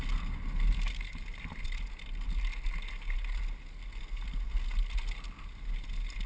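Wind buffeting a helmet camera's microphone as a downhill mountain bike runs fast down a dirt singletrack, with a low steady rumble and frequent small rattles and knocks from the bike over the rough ground.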